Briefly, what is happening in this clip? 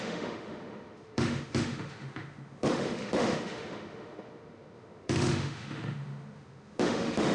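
Black Cat 'Pink' multi-shot fireworks cake firing.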